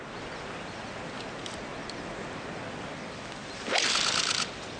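A golf ball struck off the tee with an 8-iron: a single sharp crack about four seconds in, followed by a brief high hiss as the ball flies off.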